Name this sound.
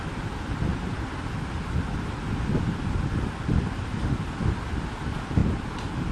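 fan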